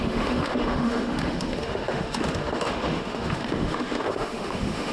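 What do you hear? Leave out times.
Pivot Trail 429 mountain bike ridden over rocky dirt singletrack: tyres rolling and crunching over stones, with frequent rattles and knocks from the bike over the rocks, and a steady rumble of wind on the microphone.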